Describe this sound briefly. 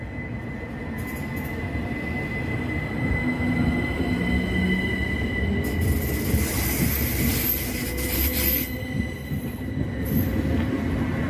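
Southern Class 377 Electrostar electric multiple unit pulling away from the platform and passing close by, its traction motors whining and rising slowly in pitch as it picks up speed, over a rumble of wheels on rail.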